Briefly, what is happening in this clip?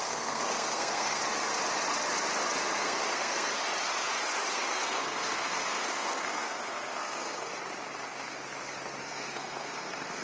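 Twin-engine BK 117 police helicopter's turbines and main rotor running at close range as it flies and hovers.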